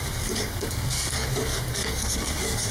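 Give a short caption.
Hands working masking tape onto a cardboard model rocket body tube: soft scattered clicks and crinkles of tape and tube being handled.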